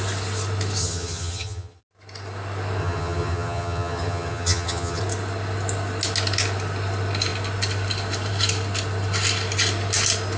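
Light metallic clicks and scrapes of a small high-speed steel saw blade, washer and screw being handled and fitted onto a rotary-tool mandrel. The clicks come scattered from about four seconds in, the sharpest near the end, over a steady low hum. The sound cuts out briefly about a second in.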